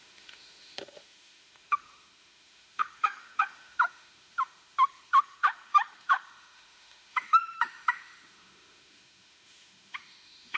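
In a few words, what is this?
wild turkey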